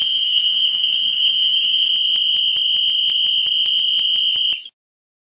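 A whistle blown in one long, high note with a fast flutter of about seven pulses a second, cutting off suddenly about four and a half seconds in.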